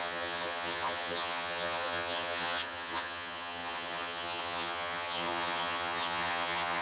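Small birds chirping: about six short, high calls, each rising then falling, over a faint steady rushing noise that builds slightly near the end. A single sharp click just under three seconds in.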